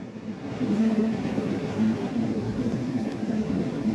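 A steady low mechanical hum with a faint hiss.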